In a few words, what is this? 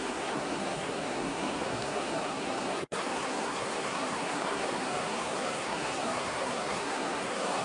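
stream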